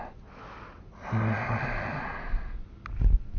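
A man's exaggerated breathy vocal sounds: two long airy sighs, each opening with a short voiced note. A few sharp clicks and knocks follow near the end.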